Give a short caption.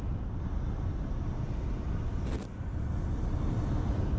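Steady road and engine noise inside a taxi's cabin while it drives along a highway: a continuous low rumble.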